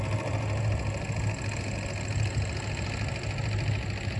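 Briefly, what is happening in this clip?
Boat engine running steadily, a low even drone that neither rises nor fades.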